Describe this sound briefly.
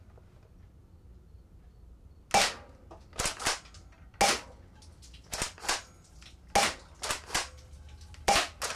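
Double Eagle M58A spring-powered airsoft pump shotgun firing repeatedly at water-filled aluminium soda cans.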